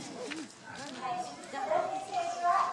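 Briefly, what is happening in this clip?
Speech through a handheld microphone and loudspeaker.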